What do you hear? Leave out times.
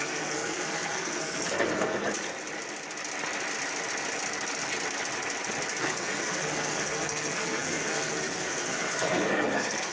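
A small-diameter spindleless log core veneer peeling machine running steadily, a dense rattling machine noise.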